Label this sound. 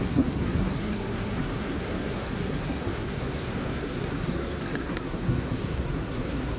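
waterfall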